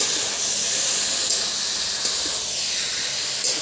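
Steady sizzling hiss of paneer, sliced onion and capsicum stir-frying in a steel kadai, with a metal spatula clinking against the pan four times.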